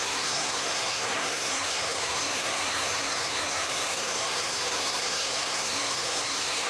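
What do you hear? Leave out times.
Rotary bottle unscrambler running: a steady machine hum under a continuous noisy rattle of small plastic bottles tumbling in the bowl and sliding along the outfeed rails.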